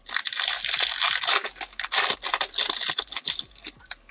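Foil wrapper of a trading-card pack crinkling and tearing as it is opened, a dense crackle for about three seconds, followed by a few light clicks as the cards are handled.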